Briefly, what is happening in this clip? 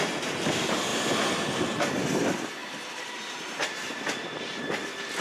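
Steel wheels of a rail vehicle squealing against the rails, with long, steady high-pitched squeals over a grinding rumble and scattered clicks.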